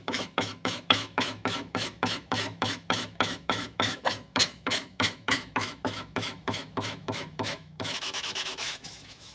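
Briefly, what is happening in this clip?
Walnut shotgun stock being smoothed by hand with sandpaper and a file.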